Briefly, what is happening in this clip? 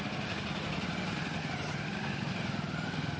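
Motor-driven sugarcane juice crusher running steadily, its steel rollers squeezing a folded bundle of cane as it is fed through, with a continuous low hum.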